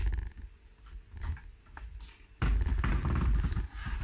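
Balsa wood stringers being trimmed with a sharp blade, a crackling, crunching sound in two bouts. The second bout, a little past halfway, is longer and louder.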